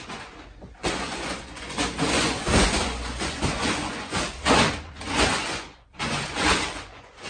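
Thin plastic packaging bags crinkling and rustling in irregular bursts as clothes are pulled out of them and unwrapped.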